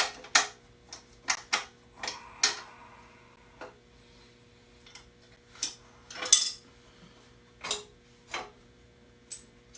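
Irregular metallic clicks and clinks of hand tools and steel accessory brackets being worked loose at the front of a Ford 351 Cleveland V8, with the loudest clink about six and a half seconds in.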